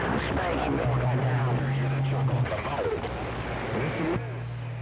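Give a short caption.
CB radio receiving on channel 28 with several distant stations talking over one another, the voices garbled and hard to make out, over a steady low hum.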